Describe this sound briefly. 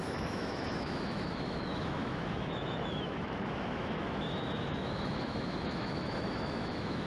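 Steady wind rush over an onboard camera on an RC flying wing, with the whine of its 2217 1300kv brushless motor and 9x6 pusher propeller slowly rising and falling in pitch.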